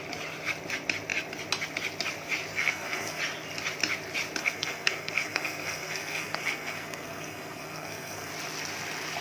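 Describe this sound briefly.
Chopsticks stirring and scraping a thick chili-garlic sauce around a nonstick frying pan in a quick, rough rhythm, over a steady low hum from the induction cooktop.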